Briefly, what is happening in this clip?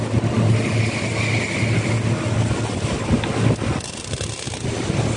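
MIG welding arc crackling as steel flat bars are tack-welded one by one, over a steady low hum.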